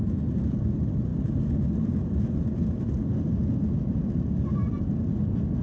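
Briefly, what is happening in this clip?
Boeing 737-800's CFM56-7B turbofan engines at takeoff thrust, heard inside the cabin over the wing during the takeoff roll. A loud, steady low rumble swells up as the roll begins, with a faint high whine held over it.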